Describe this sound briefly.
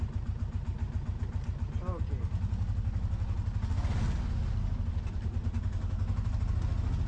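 Small engine of a motorised three-wheeled tuk tuk running steadily under way, a low, rapidly pulsing putter heard from the passenger seat of the open cab.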